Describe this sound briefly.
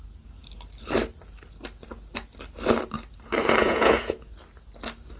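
Close-miked chewing of bean sprouts and noodles.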